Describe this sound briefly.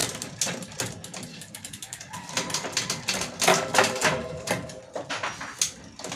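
Cannondale bicycle's drivetrain turned by hand with the rear wheel off the ground: the chain runs over the cassette and Shimano Alivio rear derailleur while the Shimano rear hub's pawls tick rapidly as the wheel spins.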